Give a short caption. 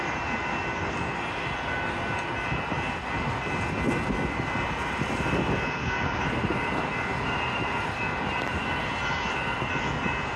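A steady engine drone with several held tones over a background hiss, with a few faint knocks along the way.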